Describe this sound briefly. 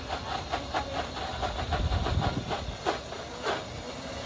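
1500-watt countertop blender running on its regular setting, blending fresh corn kernels with liquid.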